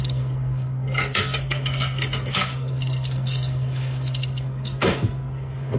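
Steel ARP case bolts and washers clinking against a Subaru EJ257 aluminium engine block as they are set into the case, a few sharp metallic clicks, the loudest about four and a half seconds in, over a steady low hum.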